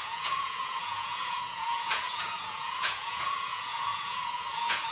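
Slot cars' small electric motors whining, the pitch wavering up and down as the cars speed up and slow down around the track, with scattered sharp clicks.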